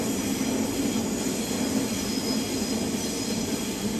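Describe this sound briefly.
Double-deck electric suburban trains running past on the tracks below, with thin high wheel squeal over the running noise.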